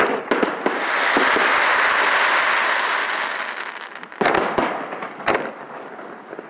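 Aerial fireworks shells bursting at close range: several sharp bangs, with a long hiss from about a half to four seconds in.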